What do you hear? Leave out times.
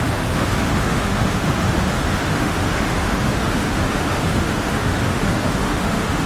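Steady, even rush of falling water.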